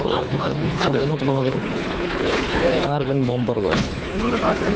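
Several people talking, their voices overlapping, over a steady background hum.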